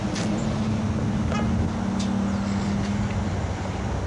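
A car engine running close by: a steady low hum that drops away about three and a half seconds in, over outdoor car-park noise with a few light clicks.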